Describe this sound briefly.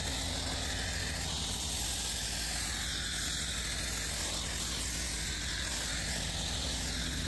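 A foam cannon on an electric pressure washer spraying foam onto a car.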